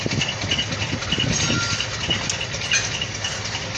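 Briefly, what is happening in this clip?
Low steady hum of an idling car heard from inside the cabin.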